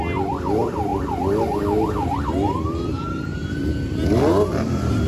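A siren warbling quickly up and down about three times a second, then rising into a long steady wail about halfway through, over the steady rumble of motorcycle engines. A short rising engine rev about four and a half seconds in.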